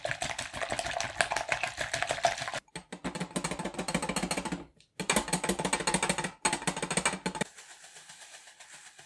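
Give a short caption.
Wire balloon whisk beating egg whites in a glass bowl.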